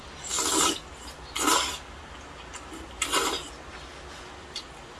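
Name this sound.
noodle slurping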